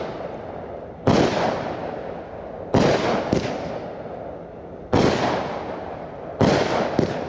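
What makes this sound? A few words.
firework cake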